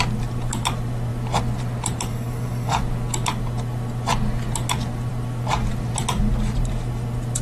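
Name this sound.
computer keyboard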